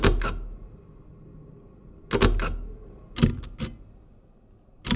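Mechanical focal-plane shutters of a Fujifilm GFX100 and then a GFX100S firing: about four separate shutter releases, each a quick cluster of sharp clicks, the earlier ones with a low thump under them. The GFX100's shutter packs more of a punch and the GFX100S's sounds more gentle; they are different shutter mechanisms.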